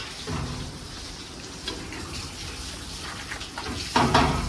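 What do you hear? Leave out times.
Strong wind buffeting the microphone: a steady hiss with low rumbling gusts.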